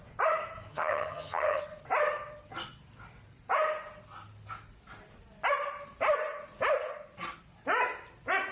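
Belgian Malinois barking repeatedly in sharp barks, about two a second, with a short break about three and a half seconds in.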